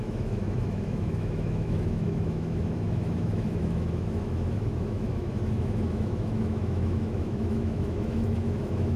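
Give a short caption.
Boeing 737-200 flight-deck noise while taxiing: a steady low drone from its Pratt & Whitney JT8D turbofans and airflow, with several held low hum tones under it.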